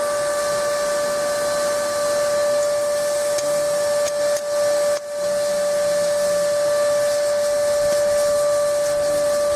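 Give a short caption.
Air blower feeding a coal forge.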